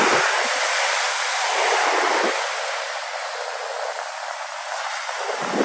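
Sea surf breaking and foam washing up a sandy beach: a steady rushing hiss, strongest at first, easing off through the middle and swelling again near the end.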